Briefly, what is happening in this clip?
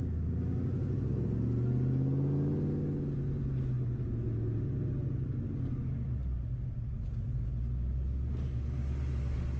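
Supercharged 4.6 L V8 of a 2003 Ford Mustang SVT Cobra with a Whipple supercharger, heard from inside the cabin while driving.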